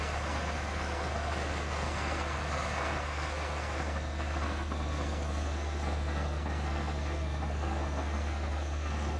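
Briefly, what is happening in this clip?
Truck-mounted borewell drilling rig running steadily with a deep engine drone, while water and air gush out of the borehole with a constant rushing hiss: the bore has struck water.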